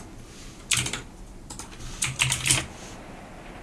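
Computer keyboard being typed on: a few sharp key clicks in short, irregular clusters, as a terminal command is keyed in.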